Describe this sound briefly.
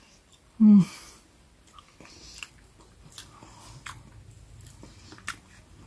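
A person eating cake with a spoon: faint chewing and a few sharp clicks of the spoon.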